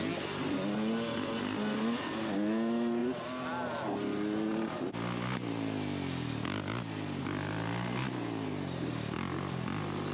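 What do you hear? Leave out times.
Dirt bike engines being ridden hard, revving up and down so the pitch rises and falls again and again. In the later part two engines are heard at once, their pitches crossing.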